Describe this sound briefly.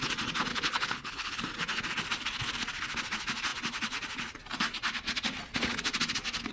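A foam sponge scrubbing oil into a leather boxing glove: steady, rapid scratchy rubbing strokes on the leather.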